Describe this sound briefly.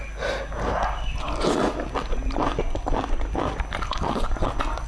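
Close-miked eating of broth noodles.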